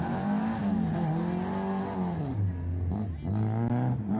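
Lada saloon's four-cylinder petrol engine revving hard as the car pulls away on a time-attack run. The revs climb and fall back several times, with a deeper drop about two and a half seconds in and then a few short rises and falls near the end.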